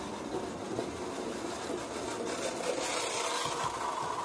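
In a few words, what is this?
model train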